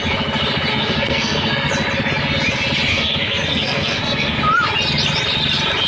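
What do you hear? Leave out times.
Many small birds chirping and twittering in quick short calls throughout, over a faint steady background noise.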